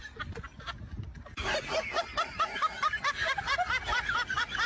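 High-pitched giggling laughter. It starts as soft snickering, then about one and a half seconds in it breaks into a fast, louder run of 'ha-ha' syllables, about six a second.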